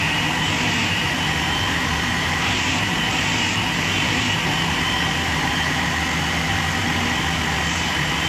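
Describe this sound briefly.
Angle grinder with a sanding disc, mounted as a disc sander, running steadily with a high whine.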